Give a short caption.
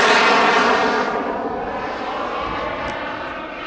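Turbine engine of a Boomerang RC jet whining as the jet flies past.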